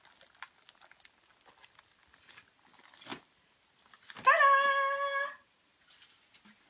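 Baking paper crinkling and rustling as it is peeled off a dome cake, in faint scattered crackles. About four seconds in, a loud, high, held note lasts about a second.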